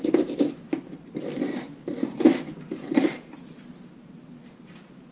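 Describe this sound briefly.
Small stiff-bristled plastic brush scrubbing a lock's circuit board in quick back-and-forth strokes, clearing corrosion-like residue.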